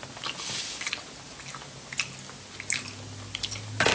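A person chewing food with quiet mouth sounds, soft wet clicks and smacks, and a brief louder noisy sound near the end.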